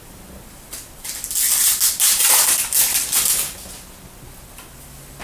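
Trading-card pack wrapper being torn open and crinkled by hand: a burst of crackling starting about a second in and lasting a couple of seconds, with one click near the end.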